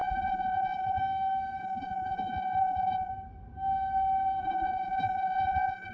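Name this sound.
train horn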